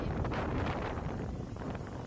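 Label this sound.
wind noise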